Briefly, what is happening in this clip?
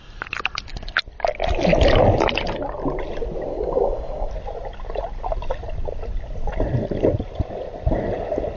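Water gurgling and sloshing around a GoPro camera as it dips from the river surface to underwater, heard muffled through the sealed waterproof housing, with a few sharp knocks against the case.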